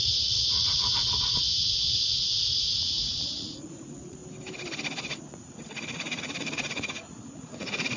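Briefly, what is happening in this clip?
A steady, high-pitched insect chorus, with a lower pulsing animal call repeating in runs through the first two-thirds.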